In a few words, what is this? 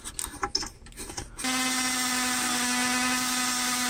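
rotary tool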